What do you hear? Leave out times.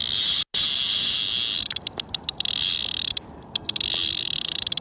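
Fishing reel's drag giving line to a hooked barbel running against it: a high, rapid ratcheting buzz that keeps going, cutting out briefly several times. Wind buffets the microphone underneath.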